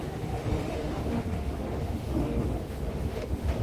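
Uneven, gusty low rumble of wind buffeting the microphone.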